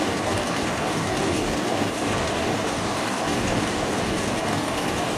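Bangladesh Railway diesel locomotive running steadily beside the platform of a standing passenger train, mixed with the chatter of a crowd of passengers.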